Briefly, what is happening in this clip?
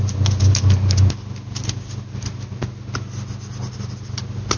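Stylus nib tapping and scratching on the glass screen of a Cintiq Companion Hybrid pen tablet: scattered sharp taps.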